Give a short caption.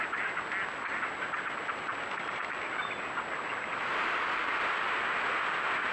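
A flock of ducks quacking, many short quacks in quick succession.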